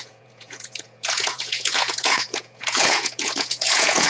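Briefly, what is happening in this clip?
Trading-card box and foil pack wrappers being handled and torn open: irregular bursts of crinkling and tearing, with a few sharp knocks of packs or the box on the table.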